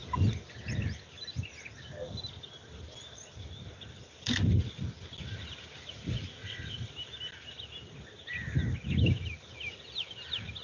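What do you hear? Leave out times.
Birds chirping and calling.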